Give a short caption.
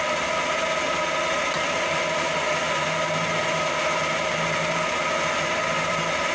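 Vertical turret mill's spindle running in high gear with its face-milling cutter, a steady whine of several tones over a hiss, while the cutter is touched off on the cast-iron cylinder head.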